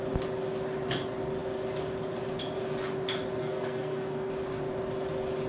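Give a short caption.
Steel chain of a chain hoist clinking as it is worked, with the hoist run out of chain.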